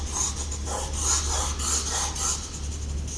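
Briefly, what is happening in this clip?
Pencil drawing on paper: faint, uneven scratching strokes.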